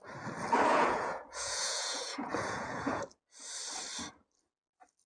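Fingers squishing and mixing buffalo-meat curry and rice in a wooden bowl: five short, wet, noisy strokes, the loudest about half a second in, then a pause.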